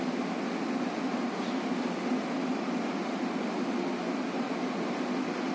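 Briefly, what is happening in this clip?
Steady machinery drone with a strong low hum, unchanging throughout, from heavy offshore plant machinery.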